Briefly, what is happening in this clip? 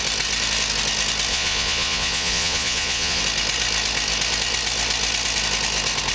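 Stihl MS461 two-stroke chainsaw engine pull-started, already warm: a few quick pulls on the starter rope.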